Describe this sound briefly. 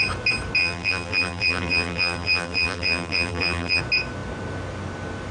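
HIFU machine beeping as it fires ultrasound pulses through the 3.0 mm transducer.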